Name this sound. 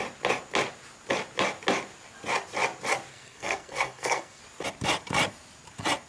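coconut grater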